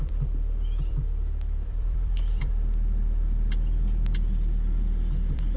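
Steady low rumble inside the cabin of a Mercedes-AMG CLA 45, its 2.0-litre turbocharged inline-four idling, with a few faint clicks from the controls being worked.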